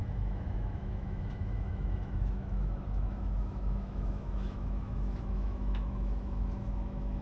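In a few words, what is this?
train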